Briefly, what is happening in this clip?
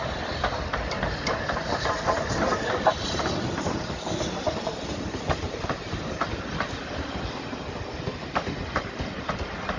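Steam train hauled by BR Standard Class 4MT 4-6-0 No. 75014 Braveheart running past.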